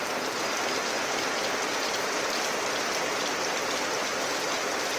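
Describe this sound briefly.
Steady rain falling on leafy forest undergrowth and a floor of dry bamboo leaves: a dense, even patter of drops that neither builds nor eases.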